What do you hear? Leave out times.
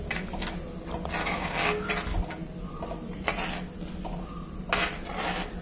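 Steel spoon stirring milky vermicelli payasam in a metal uruli, scraping and knocking against the pan's bottom and sides in irregular strokes, over a low steady hum.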